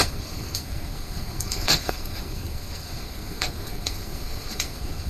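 Wood fire crackling under a cooking pot: sharp, irregular pops from the burning firewood, three of them louder, the loudest about two seconds in, with a few fainter snaps between.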